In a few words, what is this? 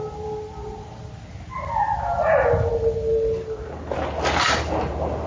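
animal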